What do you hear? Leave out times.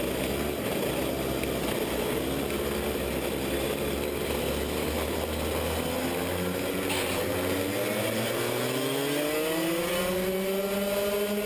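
Rotax Max 125cc two-stroke kart engines running at low revs in a pack.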